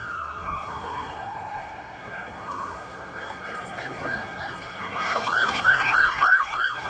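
Police car siren: a slow wail falling in pitch, rising again, then switching to a fast yelp of about three cycles a second that grows louder near the end.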